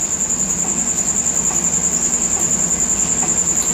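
A continuous high-pitched, insect-like trill over a low steady hum, with faint scratching of a pen writing on paper.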